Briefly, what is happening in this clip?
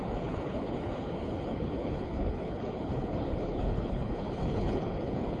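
Rough surf washing and breaking against a rock ledge, a continuous rushing of whitewater, with wind buffeting the microphone.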